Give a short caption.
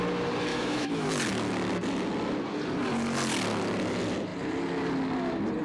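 Several race car engines running hard on the circuit, their pitch rising and falling as they rev through the gears.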